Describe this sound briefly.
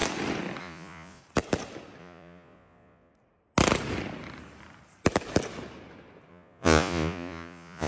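Bright Star 'Fo' Show' 500 g, 30-shot fan-pattern firework cake firing.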